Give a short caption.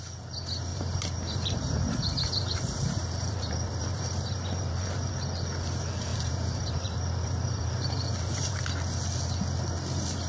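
Hoof-trimming tools cutting a horse's front hoof.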